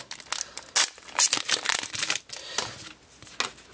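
A foil Pokémon booster pack wrapper being torn open and crinkled by hand, with a dense run of crackling rustles that thins out and quietens near the end as the cards are pulled out.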